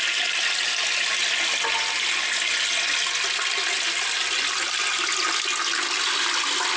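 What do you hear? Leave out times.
Toilet flushing.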